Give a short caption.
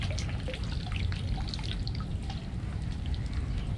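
Water dripping and trickling out of a woven bamboo fish trap as it is lifted out of shallow water, in many small scattered drops.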